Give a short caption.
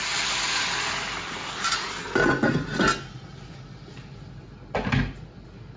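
Hot water poured from an electric kettle into a hot stainless-steel pan of frying chicken, hissing and sizzling steadily.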